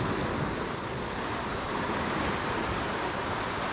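Ocean surf washing steadily on the shore, with wind rumbling on the microphone.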